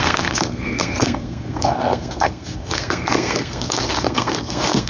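Grey plastic mailer bag crinkling and rustling in a string of short, faint crackles as it is handled and pulled open.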